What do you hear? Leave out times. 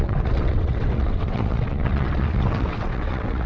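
Mountain bike descending a dry, stony dirt singletrack, heard through a GoPro's microphone: a steady rumble and rattle of tyres on dirt and loose stones, with a few sharp clicks.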